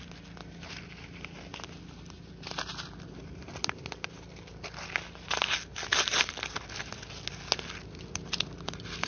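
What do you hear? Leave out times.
A plastic spice packet crinkling as it is handled, with scattered sharp clicks and several short rustling stretches.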